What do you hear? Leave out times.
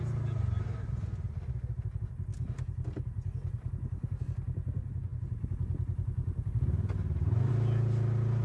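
Side-by-side UTV engine running along a dirt trail.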